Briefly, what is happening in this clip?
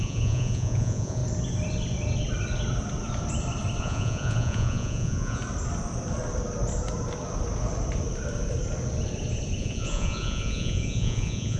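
Swamp ambience: a steady, high-pitched insect drone.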